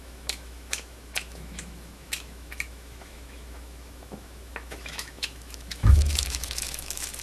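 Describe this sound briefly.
Close-miked eating: a plastic food glove crinkling as food is handled, chewing, and scattered small clicks.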